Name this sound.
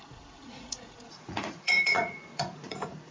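power tool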